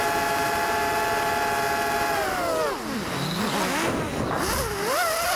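Emax RS2205 2300kv brushless motors spinning Gemfan 5040 props on a quadcopter, heard from the onboard camera: a steady high whine that drops sharply in pitch about two and a half seconds in as the motors slow, wavers low for a couple of seconds, then climbs back to a steady whine near the end.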